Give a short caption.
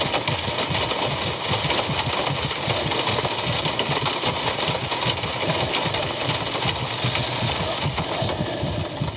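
Steady, harsh rattling noise from a horror short film's soundtrack.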